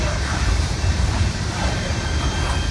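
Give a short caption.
Freight train of tank cars and a covered coil steel car rolling past.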